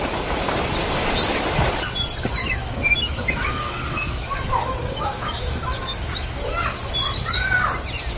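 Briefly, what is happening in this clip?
Several birds chirping and calling in short rising and falling notes, over a low steady hum.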